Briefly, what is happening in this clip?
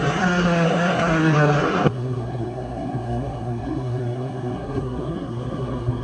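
Countertop blender running at full speed, blending a smoothie, with its motor pitch gliding downward.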